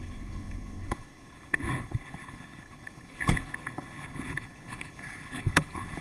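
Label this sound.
car interior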